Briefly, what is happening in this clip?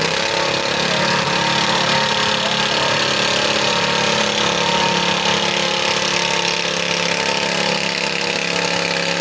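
Pro stock garden tractor engine running hard under load while it pulls a weight-transfer sled, its pitch wavering up and down throughout.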